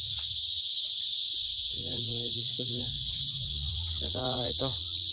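Steady, high-pitched chorus of insects trilling without a break.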